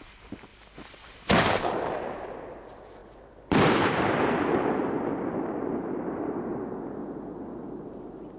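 Pyroco 50 mm single-shot firework tube firing. A few faint crackles from the burning fuse come first. A loud bang about a second in is the lift charge, and a second loud bang a little over two seconds later is the shell bursting overhead; its report echoes and fades slowly over the next few seconds.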